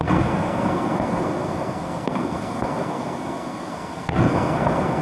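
Aerial fireworks shells bursting: two loud booms, one about half a second in and one about four and a half seconds in, with a couple of smaller bangs between, each followed by a low rolling echo.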